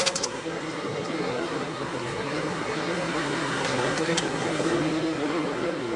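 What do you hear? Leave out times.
Steady engine and tyre noise of a car being driven, heard from inside the cabin, with a low hum and a couple of faint clicks.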